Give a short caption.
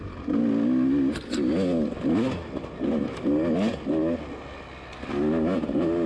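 Dirt bike engine revving up and down as the throttle is opened and closed over and over on rough trail.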